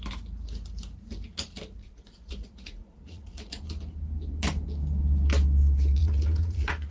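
Small plastic clicks and taps from handling an OO-gauge model locomotive chassis and its wiring, with a low rumble that swells for a few seconds about midway.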